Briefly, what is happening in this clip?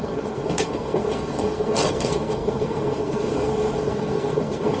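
Clear acrylic hamster-cage panels being handled and fitted together: scattered light plastic clicks and taps.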